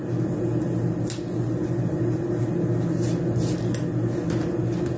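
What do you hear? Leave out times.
A steady low mechanical hum.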